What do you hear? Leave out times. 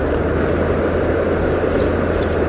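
Fingers handling a fishing hook, a pop-up bait and a groundbait-packed feeder close to the microphone: faint rustles and a few light ticks over a steady low rumble.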